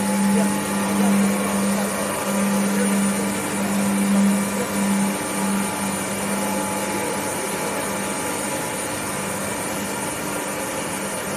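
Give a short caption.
V-process molding line machinery running.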